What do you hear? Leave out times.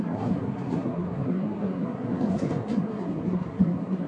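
Merkur funicular car running along its rails, a steady rumble of wheels on track heard from inside the cabin, with scattered light clicks.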